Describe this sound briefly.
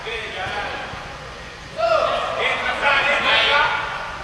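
Players shouting calls to one another during a five-a-side football game.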